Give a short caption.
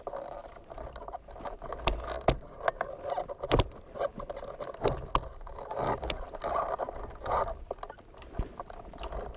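Hang glider variometer beeping: two runs of about five short beeps, each a little higher than the last.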